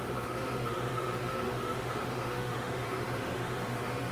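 Diesel injection-pump test bench running steadily, driving a six-cylinder in-line injection pump for a 6D16 engine during calibration. It gives a constant hum with several steady tones above it.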